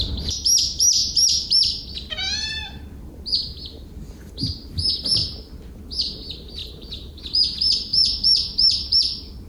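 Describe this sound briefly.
Chicks peeping.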